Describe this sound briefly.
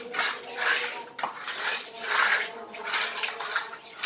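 Metal tools clinking and scraping while wet cement screed is levelled with a metal straightedge: a run of short, sharp clinks and scrapes at irregular intervals.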